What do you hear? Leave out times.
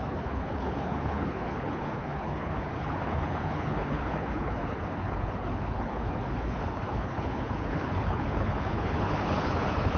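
Road traffic on a busy city street.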